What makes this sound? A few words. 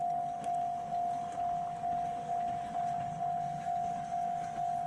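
crossing bell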